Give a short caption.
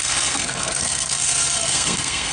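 Cordless drill driving a screw through a metal bracket into plywood.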